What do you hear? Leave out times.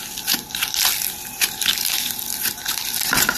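Pink snow fizz slime being squeezed and pressed by hand, giving a fine, crisp crackling.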